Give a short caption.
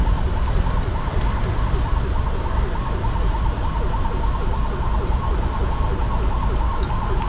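An emergency vehicle's siren with a fast, regular warble, growing louder over a steady low rumble of traffic.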